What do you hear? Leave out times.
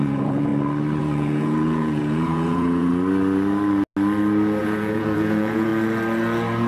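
Rally-raid buggy's engine running at low revs as it drives slowly, its pitch wavering slightly.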